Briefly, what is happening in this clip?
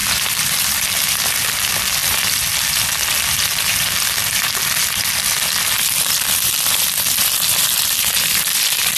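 Beef short-rib steaks searing in a frying pan with tomato halves and garlic.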